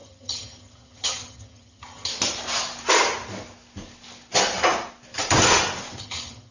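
Rustling, scuffing and knocking of a child scrambling close to the microphone, coming in a quick run of separate bursts, with the loudest, heaviest bump about five and a half seconds in. A faint steady hum sits underneath.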